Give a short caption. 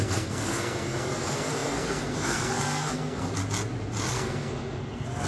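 Monster truck's supercharged V8 engine revving loudly.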